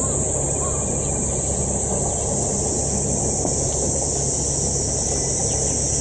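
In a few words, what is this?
cicada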